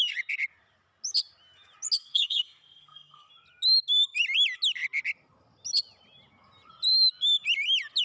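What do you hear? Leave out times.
Oriental magpie-robin (kacer) singing loudly.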